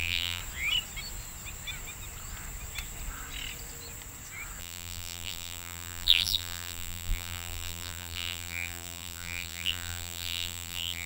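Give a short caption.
Outdoor ambience of small birds chirping here and there, over a constant low rumble and a steady faint high whine, with a few sharp clicks.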